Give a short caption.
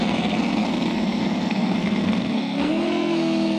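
Turbocharged diesel pulling truck at full throttle, its engine held at high revs with a steady turbo whistle and growing louder as it comes down the track.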